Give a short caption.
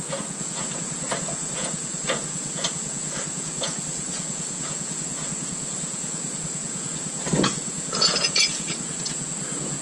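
Metal hand tools clinking and clanking against a truck's steering box while a steering brace is fitted. The sound comes in several short clusters of sharp clicks, some as quick runs.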